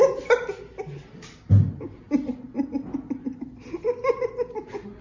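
Laughter: short repeated bursts of chuckling, with one louder low burst about one and a half seconds in.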